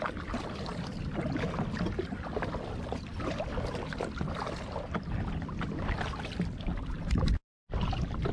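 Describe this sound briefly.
Kayak being paddled: a double paddle's blades dipping and splashing in a steady run of strokes, with water sloshing against the hull.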